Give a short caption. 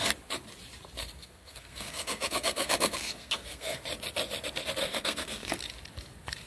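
A pencil scratching on paper, faint: many short sketching strokes, with a couple of longer stretches of rapid back-and-forth strokes.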